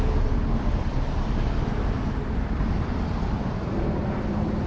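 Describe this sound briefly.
Steady street background noise: a hum of road traffic, with a low wind rumble on the microphone.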